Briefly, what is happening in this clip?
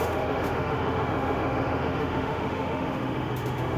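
Diesel semi-truck engine idling steadily, with a few faint clicks now and then.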